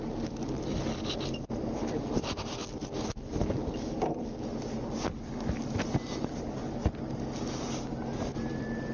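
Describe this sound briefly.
Wind noise and rustling on a trooper's wireless microphone, with scattered clicks and knocks over a steady low hum.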